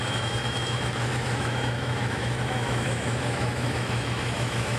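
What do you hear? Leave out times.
Repowered John Deere 4020 tractor's engine running hard under full load while pulling a weight-transfer sled, a steady drone for most of the run.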